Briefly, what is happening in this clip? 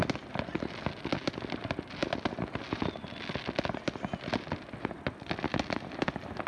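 Aerial fireworks display.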